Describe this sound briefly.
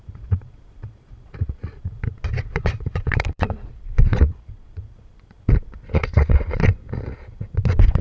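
Handling and wind noise from a moving action camera's microphone: an irregular low rumble with scrapes and knocks as it jolts along a gravel path.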